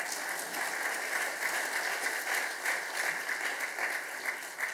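An audience applauding: dense clapping that dies away near the end.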